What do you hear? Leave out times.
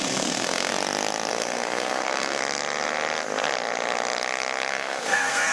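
Several pocket bikes' small two-stroke engines buzzing at high revs as they race past, their pitch climbing under throttle and dropping off for the corners.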